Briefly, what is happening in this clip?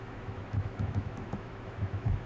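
Typing on a computer keyboard: irregular keystrokes in short runs with brief pauses, over a steady background hum.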